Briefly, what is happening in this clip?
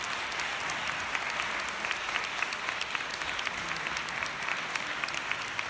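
Audience applause.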